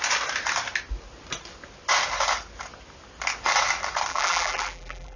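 Hands rummaging in a clear plastic container of small items, making a rattling, clattering noise in several short spells with pauses between them.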